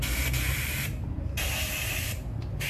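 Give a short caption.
Compressed-air blow gun blasting out the head bolt holes of an engine block, clearing rust and debris from the threads.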